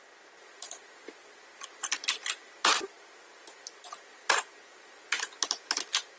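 Computer keyboard keys clicking at uneven intervals, about fifteen sharp clicks with the loudest about two and a half seconds in, stopping a little before the end.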